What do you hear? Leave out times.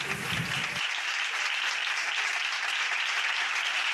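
Audience applauding, a dense steady clapping.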